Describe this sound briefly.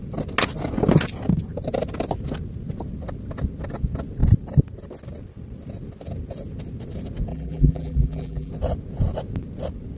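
Pencil scratching and tapping on drawing paper, sped up by the time-lapse into a rapid, uneven run of short scrapes and ticks, with a few sharper clicks.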